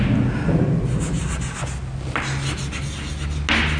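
Chalk writing on a chalkboard: faint scratching strokes with three sharp taps as the chalk strikes the board, over a low steady hum.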